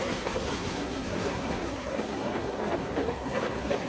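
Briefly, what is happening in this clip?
Freight train of open-top gondola cars rolling past close by: a steady rumble with wheels clacking over the rails, and now and then a brief high wheel squeal.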